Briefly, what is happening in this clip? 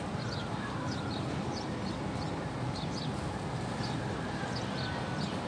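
Outdoor ambience: a steady low rumble with repeated short high chirps of small birds scattered throughout.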